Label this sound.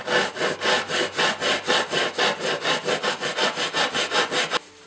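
file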